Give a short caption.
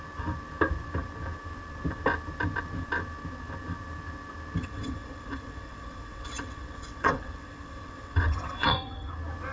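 LSX V8 of an F-body Camaro running at low speed, heard from inside the cabin.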